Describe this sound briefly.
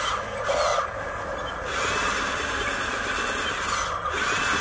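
Small electric motors and gearboxes of a radio-controlled excavator whining as it pivots on its tracks; the motor note changes in short runs.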